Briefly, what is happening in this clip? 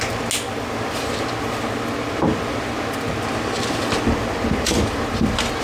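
Utility knife scraping and trimming the cut edge of a drywall sheet, with irregular clicks, scrapes and knocks as the sheet is handled and fitted, over a steady low hum.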